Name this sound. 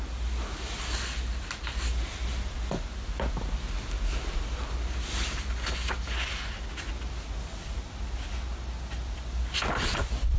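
stylus writing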